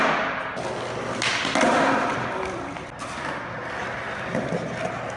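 Skateboard rolling on a smooth concrete floor, with a sharp clack of the board at the start and two more sharp clacks about a second and a half to two seconds in; the wheel noise fades toward the end.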